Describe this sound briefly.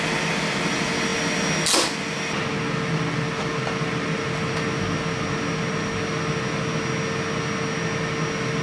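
Steady fan hum with a thin high tone, broken by a few sharp clicks and snaps as a freshly printed ABS phone case is flexed off a flexible build plate and handled.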